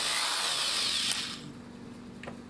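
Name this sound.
cordless drill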